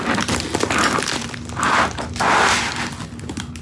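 Clear plastic film crinkling and rustling as hands press and smooth it over a diamond painting canvas, in a few bursts: one at the start and two close together about two seconds in.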